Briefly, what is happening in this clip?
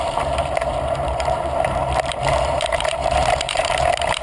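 Mountain bike ridden along a dirt and gravel trail: knobby tyres rumbling over the ground with frequent rattles and clicks from the bike and loose stones, over a steady rushing noise.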